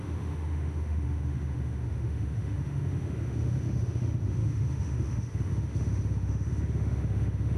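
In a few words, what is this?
vehicle engine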